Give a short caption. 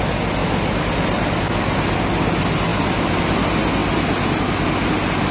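Steady rush of water: a high-pressure hose jet blasting wet sand loose while slurry gushes and splashes from a pipe, over a low steady machine hum from the sand pumping.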